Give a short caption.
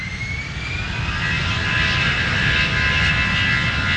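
Jet airplane taking off.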